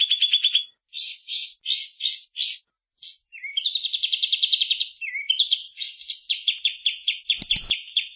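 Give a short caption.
Kapas tembak bulbuls singing and chattering in a group: fast runs of repeated high, sharp notes and trills that change from phrase to phrase with brief pauses, played as a masteran recording for a magpie-robin to copy.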